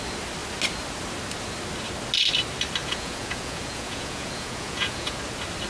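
Scattered light clicks and taps of small metal parts as an AR-15 free-float handguard and its screws are handled, the sharpest about two and a half seconds in.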